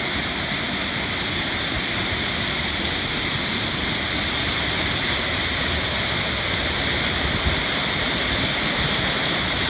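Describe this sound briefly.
Wahkeena Falls, a tall waterfall, pouring into its pool.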